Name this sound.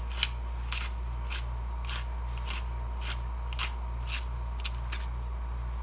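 pepper grinder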